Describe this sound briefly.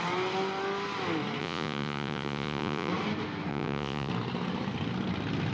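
Several small demolition-derby cars' engines revving hard, rising and falling over one another as the cars reverse and ram, over a steady drone of many engines.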